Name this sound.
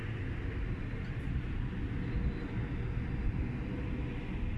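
jet aircraft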